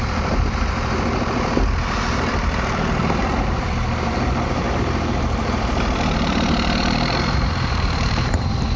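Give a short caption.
Dodge pickup's 24-valve Cummins inline-six turbodiesel running steadily at low road speed while towing a tandem-axle dump trailer.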